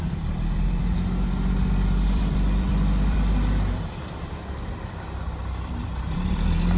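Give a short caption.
Mack MR garbage truck's diesel engine running as the truck drives, getting louder as it pulls ahead.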